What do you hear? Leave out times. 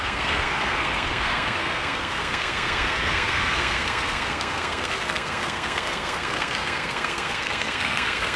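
Steady rain falling.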